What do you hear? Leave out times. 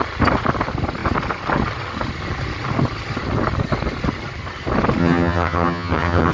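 Small motorcycle being ridden on a rough gravel road: the engine running under steady wind noise on the microphone, the level rising and falling.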